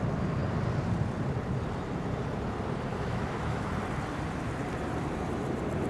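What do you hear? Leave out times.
Boeing 777-200ER airliner's twin jet engines after take-off: a steady low rumble that slowly fades as the aircraft climbs away.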